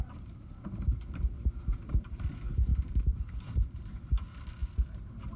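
Wind buffeting the microphone on an open boat deck: a low rumble broken by irregular low thumps, about one or two a second.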